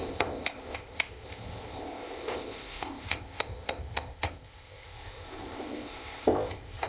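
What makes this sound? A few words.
hammer and chisel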